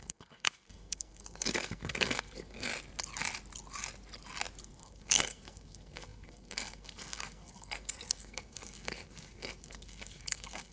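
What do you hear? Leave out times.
Close-miked chewing and crunching of tortilla chips scooped through a burrito bowl, a string of sharp crunches with wet chewing between them.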